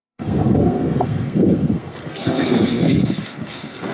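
A spinning reel's drag buzzing as a hooked permit pulls line, starting about two and a half seconds in and breaking off briefly near the end. Under it are wind on the microphone and muffled voices.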